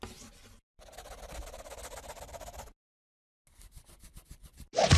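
Pencil scribbling on paper: long scratchy strokes, then a run of quick back-and-forth hatching strokes, about eight a second. About five seconds in, a sudden loud hit with a deep boom cuts in.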